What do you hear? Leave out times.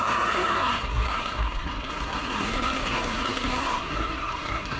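Off-road vehicle engine running under changing throttle, its pitch rising and falling again and again as it is ridden.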